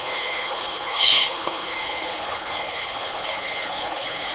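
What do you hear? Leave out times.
Reversing alarm beeping from a radio-controlled Caterpillar 740 articulated dump truck model as it backs up a dirt pile to tip its load.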